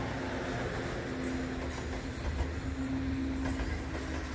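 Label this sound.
freight train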